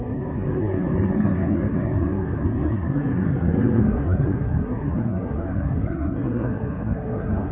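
Jet airliner engines rumbling steadily as the plane passes, with a faint high whine over the rumble.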